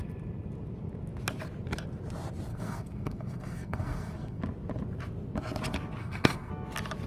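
Sheet of origami paper being handled and folded on a wooden table: scattered rustles with short sharp paper clicks and taps as it is creased and pressed flat. The loudest click comes about a second and a half before the end.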